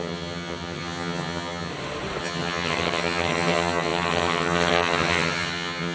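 Sea waves washing, swelling louder from about halfway through, with wind on the microphone and a faint steady hum underneath.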